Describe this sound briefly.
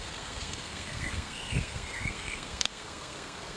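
Woodland ambience: a steady rustle of leaves and a noisy wash with irregular low rumbles. A few short bird chirps come in three brief clusters.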